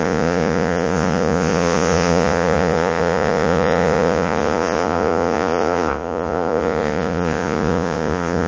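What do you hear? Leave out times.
Skateboard wheels rolling on rough asphalt: a steady gritty rumble with a humming ring.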